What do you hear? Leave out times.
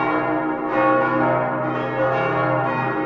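Full peal of five swinging church bells, cast in 1947 by the Albert Junker foundry in Brilon and tuned to D♭, E♭, F, A♭ and B♭, heard from inside the bell chamber. The clappers strike in quick, overlapping succession, and each note rings on beneath the next strike in a dense, continuous sound.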